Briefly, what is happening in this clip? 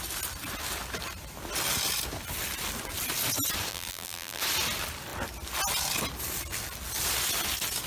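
Dry soil being poured from a metal scoop and pressed down by gloved hands around a pepper seedling on black plastic mulch film: irregular rustling, scraping and crinkling.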